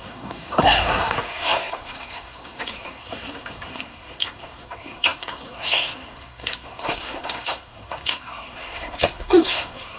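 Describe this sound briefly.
Fingers scraping and tapping on a metal plate while mixing and scooping food by hand, a scatter of short clicks and scrapes, with eating noises as food goes to the mouth.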